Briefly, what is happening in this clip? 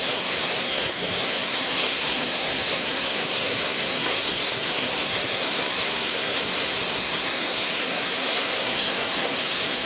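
A-10 Thunderbolt II's twin General Electric TF34 turbofan engines running steadily at taxi power: an even rush of jet noise with a thin, high, steady whine over it.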